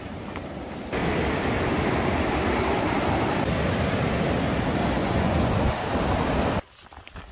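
Rapids on the Nepisiguit River rushing over rock ledges: a steady wash of white water that grows louder about a second in and cuts off suddenly near the end.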